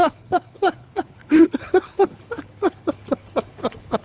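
A man laughing hard in short, even bursts, about three a second.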